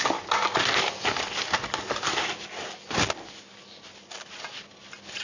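Plastic cling wrap crinkling as it is pulled out and stretched over a stainless steel mixing bowl, with a louder knock about three seconds in, then softer handling.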